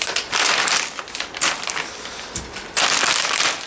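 Clear plastic poly bag crinkling in irregular bursts as it is handled with a plate carrier inside, loudest about half a second in and again around three seconds in.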